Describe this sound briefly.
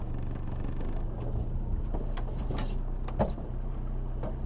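A boat's outboard motor runs steadily at trolling speed under wind and water noise.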